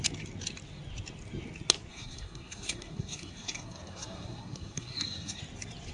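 Small kitchen knife clicking and scraping against a steel plate as tomatoes are cut open and hollowed out: scattered light clicks, with one sharper tap about one and a half seconds in.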